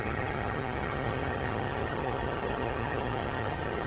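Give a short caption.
Steady low rumble and road noise of a bus heard from inside the upper deck as it drives.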